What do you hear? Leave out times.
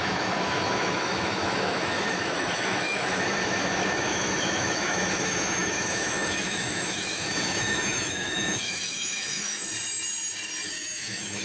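Freight train tank cars rolling past close by, their steel wheels squealing against the rails in several thin, high, steady tones over a continuous rolling rumble.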